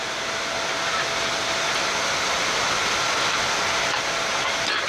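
Steady rushing hiss of a Boeing 787-9 flight deck in the climb: air streaming past the airliner's nose and windshield along with the cockpit air-conditioning, with a faint steady hum. It grows slightly louder partway through, and a few short sounds come near the end.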